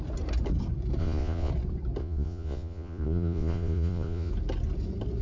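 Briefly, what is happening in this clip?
Low, steady rumble of a car driving along a rural road, with a few brief knocks and rattles.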